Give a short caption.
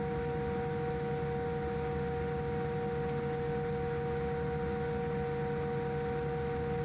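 Cabin noise inside a Boeing 787-8 taxiing at low power: a steady whine of several pitches over a low rumble, unchanging in level.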